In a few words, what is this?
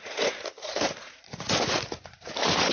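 footsteps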